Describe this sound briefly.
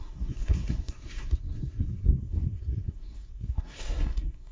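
Long-handled shovel digging and scraping into gravelly soil in repeated strokes.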